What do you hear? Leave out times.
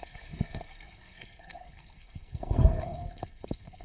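Water heard underwater through a camera's waterproof housing.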